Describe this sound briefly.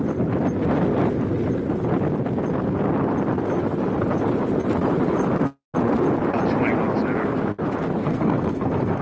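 Wheels of a dog-pulled rig rolling fast over asphalt: a steady rolling noise with a rapid rattle.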